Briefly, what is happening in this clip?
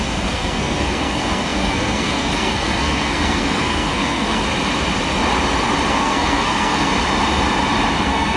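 A Class 59 diesel freight locomotive with its two-stroke EMD V16 engine passes at speed hauling freight wagons, the engine and the wheels on the rails rumbling.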